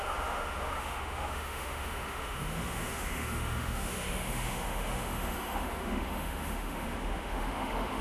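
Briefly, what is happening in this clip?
Steady city street ambience: a continuous low traffic rumble with faint voices mixed in.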